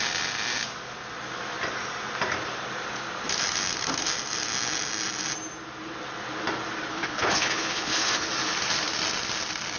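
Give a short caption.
Electric arc welding on scrap steel.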